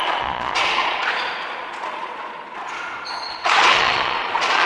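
Racquetball rally: the hard rubber ball smacking off racquets and the court walls in a string of sharp, echoing hits, the loudest a little over halfway, with brief sneaker squeaks on the hardwood floor.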